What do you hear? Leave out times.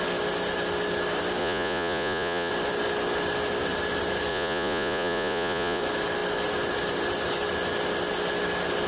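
Compressed-air paint spray gun hissing steadily while spraying paint onto a car body, over a steady motor hum.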